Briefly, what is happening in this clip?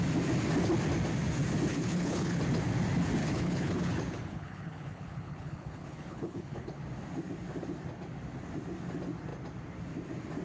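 Toronto subway train running past a platform.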